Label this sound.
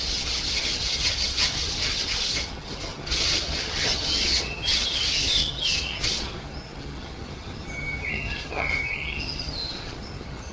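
rubbing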